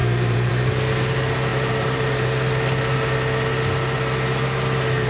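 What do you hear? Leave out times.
Steady drone of a tractor engine driving a McConnel PA7700T reach-arm flail mower and its hydraulically driven Multicut 1200 flail rotor while mowing, heard from inside the cab.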